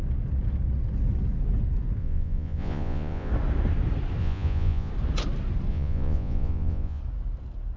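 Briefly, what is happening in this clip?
A truck driving slowly on a packed-dirt trail, heard from inside the cab: a steady low rumble of engine and tyres, with a few sharp clicks.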